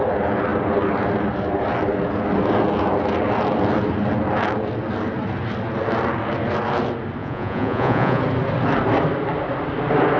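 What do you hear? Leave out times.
F-35A Lightning II fighter's Pratt & Whitney F135 turbofan jet engine, loud throughout as the jet flies its aerobatic display.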